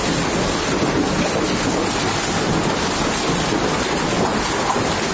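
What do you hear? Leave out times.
Heavy rain with hail, a loud, steady rush.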